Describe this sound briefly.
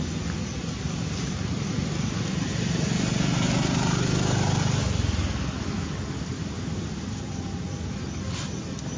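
Steady outdoor background rumble, typical of nearby road traffic, with indistinct voices.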